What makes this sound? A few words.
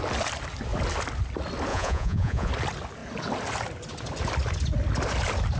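water splashing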